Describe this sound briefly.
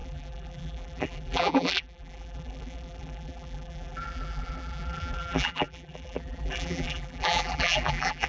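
Wind rushing over the camera microphone of a paraglider in flight.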